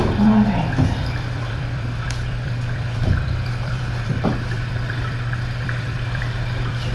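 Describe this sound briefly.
A steady low hum, machine-like and unchanging.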